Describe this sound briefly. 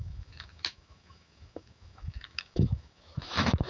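Phone handling noise: scattered taps and clicks with low rumbles as the phone is moved.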